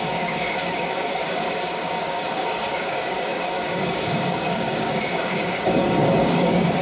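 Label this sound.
television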